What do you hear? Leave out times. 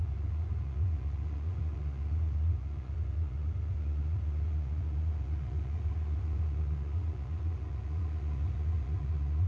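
Steady, deep engine-room machinery hum, even and unchanging, with faint steady tones above it.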